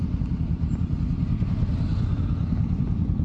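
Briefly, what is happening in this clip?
Motorcycle being ridden, its engine running under a heavy fluttering wind rumble on a helmet-mounted camera.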